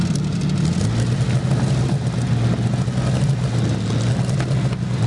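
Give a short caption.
Rolls-Royce Meteor Mk IVB V12 tank engine, the Merlin-derived 27-litre petrol engine, running steadily on an open display stand.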